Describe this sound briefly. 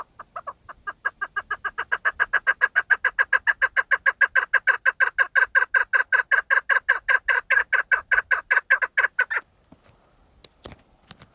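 Chukar partridge calling.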